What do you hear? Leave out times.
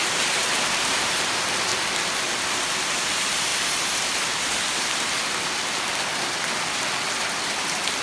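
Rain falling steadily on wet pavement, an even, unbroken hiss.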